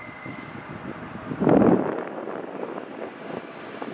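Wind buffeting the microphone, with one short loud gust just under two seconds in, over the faint sound of a CSX intermodal freight train still far off down the track.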